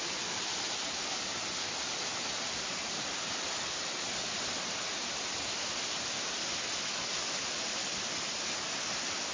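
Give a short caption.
Waterfall pouring over a rock ledge onto boulders.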